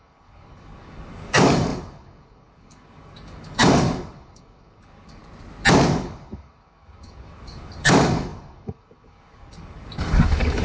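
Four pistol-calibre gunshots from a Glock 31 (.357 SIG) fired from a CAA Micro Conversion Kit chassis, about two seconds apart, each echoing in the indoor range.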